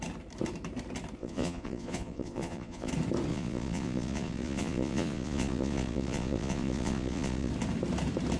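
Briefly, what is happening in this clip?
Sewing machine running for free-hand embroidery, the needle stitching in a rapid, even run of clicks.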